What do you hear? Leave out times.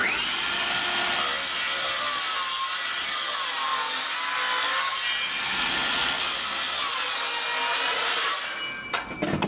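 Cordless circular saw cutting through the OSB skin of a structural insulated panel, in two long cuts.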